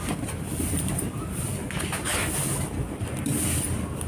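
Wood fire burning in a clay mud stove, with a few sharp crackles and knocks as sticks of firewood are pushed into it.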